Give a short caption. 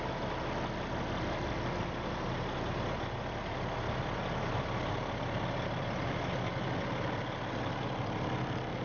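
2007 Freightliner Columbia semi tractor's diesel engine idling steadily, heard close up from beside and under the truck.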